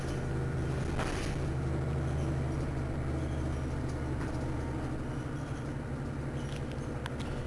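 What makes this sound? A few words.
bus engine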